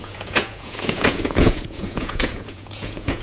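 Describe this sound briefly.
A stroller seat unit being fitted back onto its frame: the fabric canopy rustles and plastic parts click as the seat is lowered and latched in.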